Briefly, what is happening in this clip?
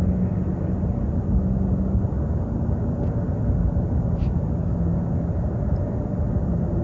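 Distant jet engines of an Airbus A330-300 airliner at low thrust as it taxis: a steady low rumble with a faint wavering hum.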